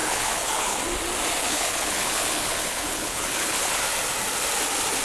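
Clumping bentonite clay cat litter, small granules, poured in a continuous stream from a cardboard box into a glass tray: a steady, even hiss.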